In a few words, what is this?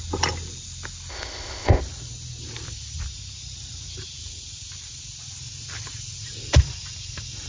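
tool strikes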